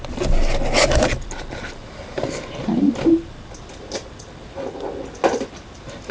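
Light clicks and rustles of small objects being handled and moved about while a small plastic watercolour palette is fetched, with a short low murmur about halfway through.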